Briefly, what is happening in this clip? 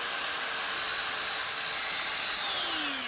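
Rotorazer Platinum compact circular saw (500-watt motor) spinning up as the trigger is pulled, running steadily as it cuts through a thick Protea branch.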